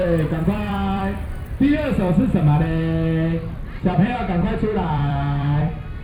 Tamsui District, New Taipei City - party
Riverside Park at night, In the woods next to the restaurant, Just some of the kids games and activities, Binaural recordings, Sony PCM D50 + Soundman OKM II
26 October, 20:14